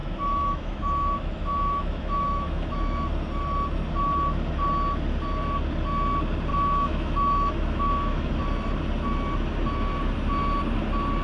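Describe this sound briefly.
Backup alarm beeping steadily on one tone over the low running of a heavy-haul lowbed truck's diesel engine as the truck reverses.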